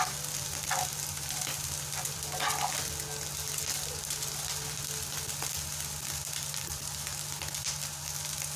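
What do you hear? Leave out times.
Small dried omena fish sizzling steadily in a lot of hot oil in a pan, with fine popping and a spoon stirring and scraping through them now and then, as they fry until crunchy.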